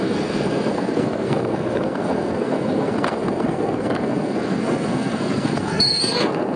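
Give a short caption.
Steady rush of wind buffeting the microphone while riding a motor scooter at speed, with the scooter running underneath.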